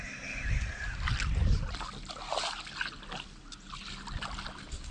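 Water splashing and lapping around a fishing kayak as it drifts on a river, with low thumps and scattered knocks from about a second in.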